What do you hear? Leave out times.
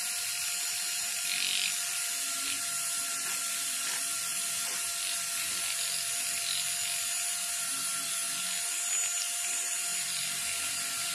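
Milwaukee cordless drill running steadily, spinning a strip of emery cloth inside a Husqvarna 55 chainsaw cylinder's bore to scuff a crosshatch for the piston rings. A constant whine with the abrasive scrubbing against the bore.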